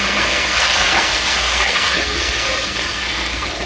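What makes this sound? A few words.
sizzling water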